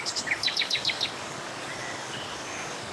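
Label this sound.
songbird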